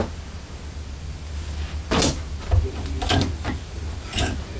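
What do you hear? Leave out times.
Clothes and hangers being handled at a closet rack: half a dozen short, scattered clicks and knocks with light rustling, over a low steady hum.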